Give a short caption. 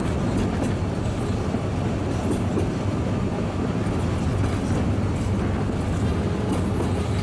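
Narrow-gauge railway carriage running along the track: a steady rumble of wheels on rail with a continual light clatter.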